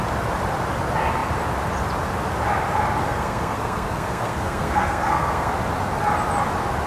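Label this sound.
animal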